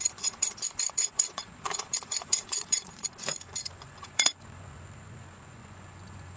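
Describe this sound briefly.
Ratchet wrench clicking in quick runs as the rear axle nut of a motorcycle wheel is worked loose.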